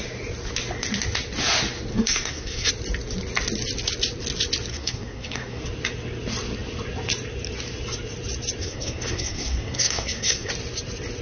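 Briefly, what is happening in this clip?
A foil seasoning packet being opened and handled, faint crinkling and rustling with a scatter of small ticks throughout.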